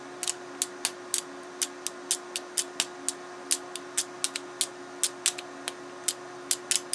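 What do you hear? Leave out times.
Metal alligator clips on a DC boost converter's output tapped together again and again, shorting the output to test its short-circuit protection.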